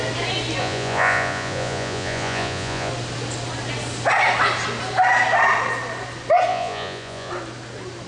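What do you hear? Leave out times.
Dog barking repeatedly while running an agility course.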